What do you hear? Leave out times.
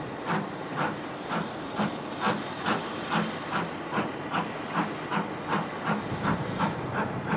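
GER Class Y14 0-6-0 steam locomotive working a train away from a standstill.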